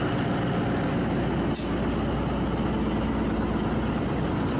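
Diesel locomotive engine running steadily as it hauls a passenger train out of the platform, with the coaches rolling past close by. A single sharp click comes about two seconds in.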